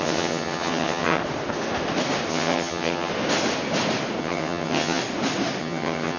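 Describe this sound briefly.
JR East E531-series electric commuter train running into the station alongside the platform: a steady loud rumble of wheels on rail with scattered clicks from the rail joints.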